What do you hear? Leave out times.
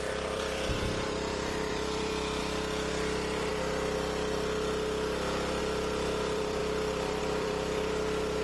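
Small portable gasoline generator engine running at a steady speed with no electrical load.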